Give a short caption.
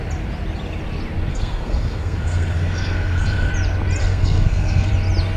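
Wind rumbling on the phone's microphone.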